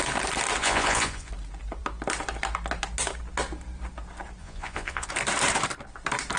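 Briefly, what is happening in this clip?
A plastic snack bag crinkling as gloved hands handle it and turn it over. The crinkling comes in bursts of dense crackle with short pauses between them.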